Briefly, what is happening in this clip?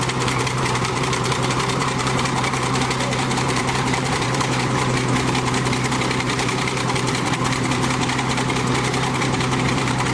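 Crawler bulldozer engine running steadily at constant speed, loud and close, with an unchanging low hum.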